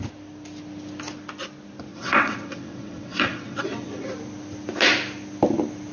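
Chef's knife chopping raw pumpkin on a wooden cutting board: three sharp knocks over a few seconds, the last the loudest, then a lighter knock.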